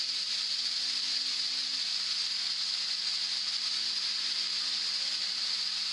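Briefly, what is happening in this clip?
Stir-fry of meat and vegetables sizzling steadily in a frying pan as it is turned with a wooden spatula.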